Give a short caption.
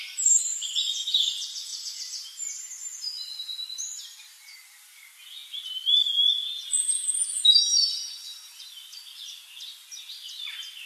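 Birdsong: phrases of chirps, trills and whistles.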